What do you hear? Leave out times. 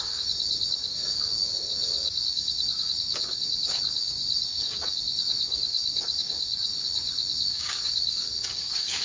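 Crickets trilling in a steady high-pitched chorus, with scattered faint clicks and crackles through it.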